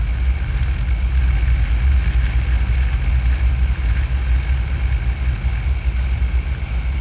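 Wind from a paraglider's flight buffeting the camera microphone: a steady low rumble of wind noise.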